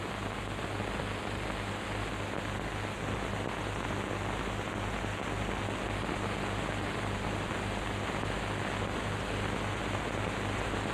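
Hiss and crackle of a worn old film soundtrack, with a steady low mains hum and scattered sharp clicks.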